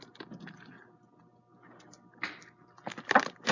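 White slime with lotion being pressed and kneaded by hand: faint sticky crackles, then near the end a quick run of sharp pops and clicks as air is squeezed out of the slime, the last one loudest.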